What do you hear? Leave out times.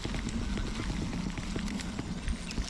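Wind buffeting the microphone in a steady, gusting low rumble.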